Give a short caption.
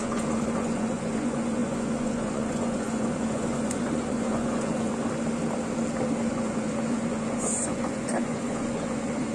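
A pot of soup bubbling at a steady boil, over a constant low hum. A few faint clicks come through.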